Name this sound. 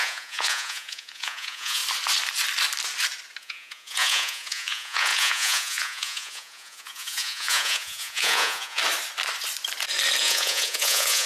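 food packaging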